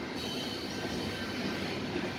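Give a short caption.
Freight train of covered hopper cars rolling past close by: a steady noise of steel wheels on rail, with scattered clicks and a few brief high squeals from the wheels.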